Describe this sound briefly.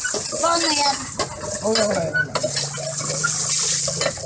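Water gushing and splashing from a cast-iron hand pump into plastic basins as its handle is worked up and down, with frequent sharp metallic knocks from the pump.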